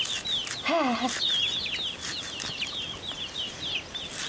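Chickens peeping and clucking: a steady run of short, high, falling peeps, with one louder, lower cluck about a second in.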